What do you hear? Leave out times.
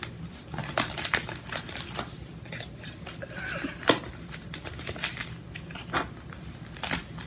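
Plastic pocket pages of a card binder crinkling and rustling as baseball cards are handled and slid into the sleeves: quiet, irregular crackles scattered throughout.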